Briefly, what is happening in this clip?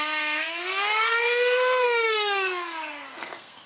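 Dremel rotary tool with a cut-off wheel grinding into a steel disc padlock, its motor giving a steady high whine.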